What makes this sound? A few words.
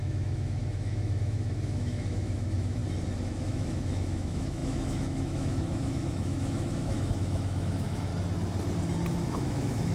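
diesel locomotive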